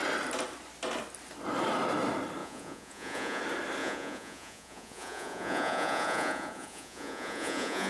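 Heavy breathing: long, noisy breaths about every two seconds as a person recovers from exertion during a rest between sets of handstand jumps.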